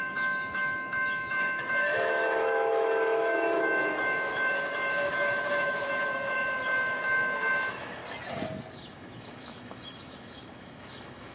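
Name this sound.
train horn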